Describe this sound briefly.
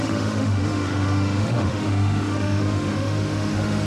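Kingcab SkyGo 150cc tri-wheeler's single-cylinder engine pulling under load up a steep climb, holding a steady pitch.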